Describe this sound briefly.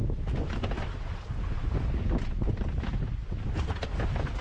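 Wind buffeting the microphone in a steady low rumble, with irregular slaps and knocks of water against a small boat's hull.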